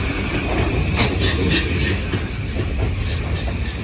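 Blue-and-cream JR Yokosuka/Sobu Rapid Line electric commuter train running past the platform: a steady rumble from the cars and wheels, with a quick run of clicks from the wheels over rail joints about a second in.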